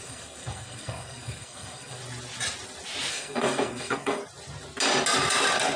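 Stainless steel plates and a ladle clattering: a few light clinks about three and a half seconds in, then a sudden loud clatter of metal on metal about five seconds in.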